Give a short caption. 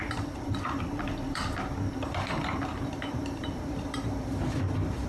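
A metal spoon clinking and scraping against a steel bowl as chopped vegetables are mixed.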